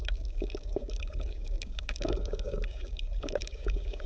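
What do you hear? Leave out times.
Running stream water.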